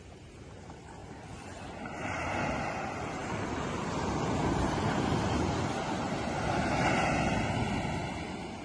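Ocean surf breaking and washing up a sandy beach. It swells about one and a half seconds in and eases off near the end.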